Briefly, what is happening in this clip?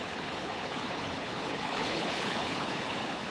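Steady wash of sea waves on the shore, with wind noise on the microphone.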